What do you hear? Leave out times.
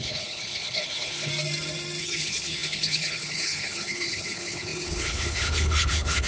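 Small handheld electric power tool running with a steady whine and an abrasive rubbing on the work.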